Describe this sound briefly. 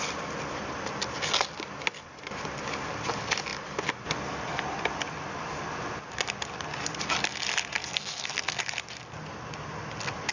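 Foil wrapper and thin plastic bag of a blind-box figure crinkling and crackling in the hands as it is unwrapped, in irregular bursts of small crackles.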